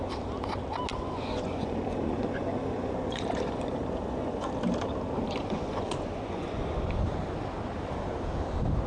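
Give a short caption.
Steady rush of wind and sea, with low gusts on the microphone and scattered sharp clicks and taps as bait fish are cut with a serrated knife on a wooden pier railing.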